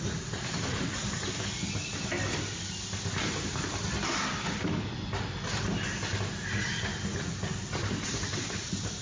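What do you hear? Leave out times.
Lab-o-Mat automatic rotary bag filler running: its pneumatic cylinders and valves clack and vent compressed air in repeated hisses, over a steady machine hum.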